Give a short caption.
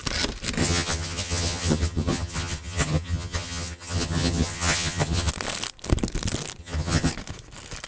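Crumpled aluminium foil being crinkled and squeezed in the hands right up against a microphone.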